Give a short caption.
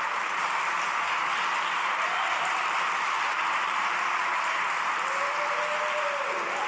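Audience applauding steadily, with a few faint calls rising above the clapping.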